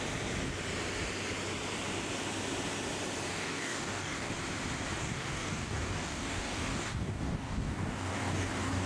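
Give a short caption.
Heavy water stream rushing from the ladder-pipe nozzle at the tip of an aerial ladder fire truck.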